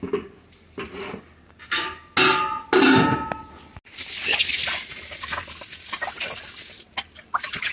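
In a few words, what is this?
dishwashing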